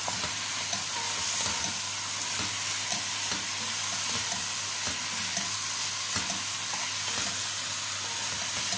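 Chicken pieces frying in oil in a pot with curry powder and spices, a steady sizzle, while a spatula stirs them, with many small scrapes and knocks against the pot.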